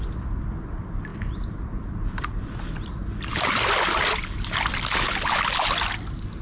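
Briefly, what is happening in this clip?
Water splashing as a hooked fish thrashes at the surface and is scooped into a landing net.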